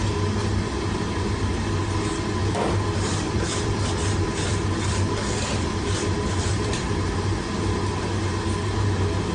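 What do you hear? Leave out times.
Steady drone of a commercial kitchen's wok range and exhaust.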